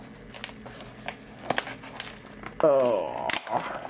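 Plastic blister packaging of a boxed diecast car being handled and opened: scattered crinkles and sharp clicks, with a short bit of voice about three seconds in.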